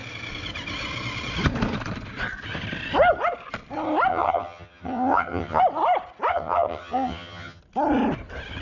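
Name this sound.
dog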